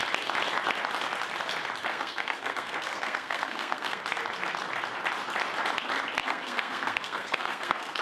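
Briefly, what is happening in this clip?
Audience applauding.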